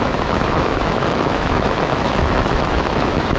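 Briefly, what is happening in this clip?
Steady rain falling, with the ticks of single drops striking close by.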